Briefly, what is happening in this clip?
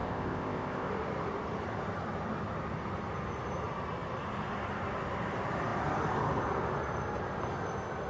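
Fire engine sirens wailing in overlapping slow rising and falling sweeps, gradually getting louder, over street traffic.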